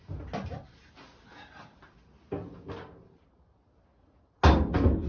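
Heavy metal table top of an old table saw being handled and set onto the saw's base: knocks and rubbing early on, then a cluster of loud metal-on-metal clunks near the end as the top is dropped into place and shifted.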